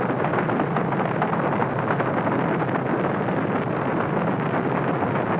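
Rocket engine roar: a steady, unbroken rumble of exhaust noise with no rise, fall or break.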